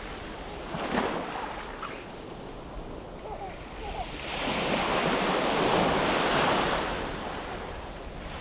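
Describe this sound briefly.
Small sea waves breaking and washing up a sandy beach.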